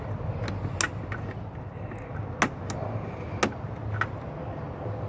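A handful of sharp plastic clicks as a red Scotch-lock wire-tap connector is handled and squeezed shut over a wire, the loudest about a third of the way in, over a steady low hum.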